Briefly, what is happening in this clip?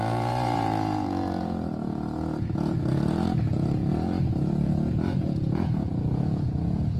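Off-road dirt bike engines revving hard through deep mud, the pitch rising and falling again and again with the throttle as the riders fight for grip.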